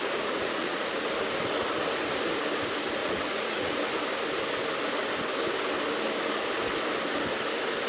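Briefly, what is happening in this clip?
A steady, even rushing hiss, with no separate sounds standing out from it.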